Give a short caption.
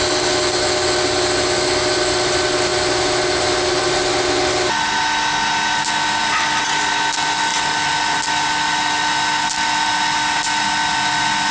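TIG welding arc on a steel turbo crossover pipe: a steady buzzing hum with a hiss, and scattered sharp ticks.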